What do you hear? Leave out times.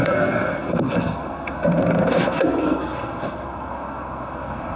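Wind and road noise on a bicycle-mounted camera while riding on a wet street.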